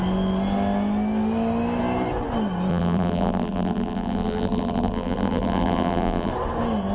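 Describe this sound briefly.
Ford Escort Mk2 1300 rally car's four-cylinder engine heard from inside the cabin, running hard at high revs with the pitch climbing slowly.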